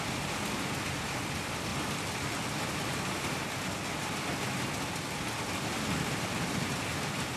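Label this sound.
rain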